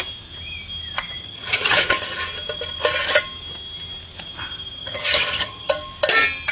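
Stainless steel camping cook-set pieces knocking and clinking together as the nested pot, lid and cups are handled and separated: several separate metallic clinks with a bright ring, the loudest a little past the middle.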